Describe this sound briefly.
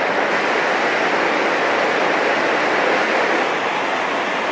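Rocky mountain river rushing steadily over riffles and boulders, its sound shifting slightly in tone a few times.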